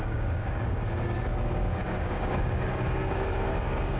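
1970 Subaru 360 truck's small two-cylinder two-stroke engine running steadily as the truck cruises, heard from inside the cab along with road noise. The engine was freshly rebuilt with oversized pistons.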